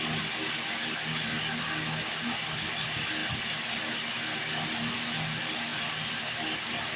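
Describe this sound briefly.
Steady hiss of a running aquarium pump and its water, with faint low tones coming and going underneath.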